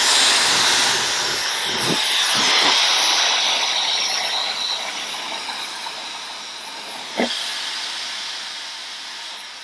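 Dyson Supersonic hair dryer blowing into hair rolled on a round brush: a steady rushing hiss that starts suddenly and slowly grows quieter in the second half. A few short knocks from handling the dryer and brush, the sharpest about seven and a half seconds in.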